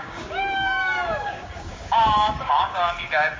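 Loud, high-pitched voices: drawn-out calls and speech, the loudest starting suddenly about two seconds in.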